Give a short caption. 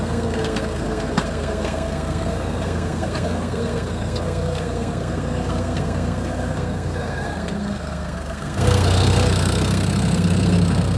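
Sonalika DI 47 RX tractor's diesel engine running steadily under load while it pulls a tined cultivator through soil.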